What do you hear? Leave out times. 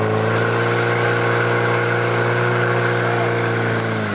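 Voices.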